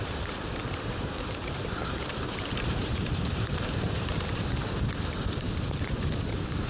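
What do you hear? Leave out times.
Steady rain with wind rushing over the microphone, and scattered sharp ticks of drops striking close by.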